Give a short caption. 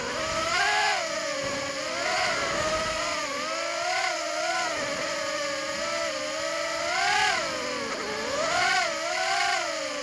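Small FPV racing quadcopter's motors and propellers, heard through its onboard camera: a steady buzzing whine that repeatedly rises and falls in pitch as the throttle is punched and eased.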